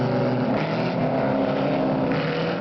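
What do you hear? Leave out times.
Several dirt-track race cars' engines running hard, their pitches rising and falling as they lap and overlap.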